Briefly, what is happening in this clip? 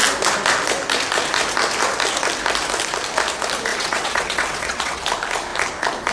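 Audience applauding.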